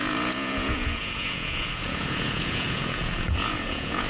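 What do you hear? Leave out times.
Motocross bike's engine heard from a helmet camera, revving up and down through corners and straights, with wind buffeting the microphone.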